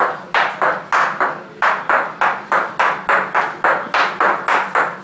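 Women's high-heeled shoes clacking on a tile floor as a toddler walks in them: quick, even steps, about three to four a second.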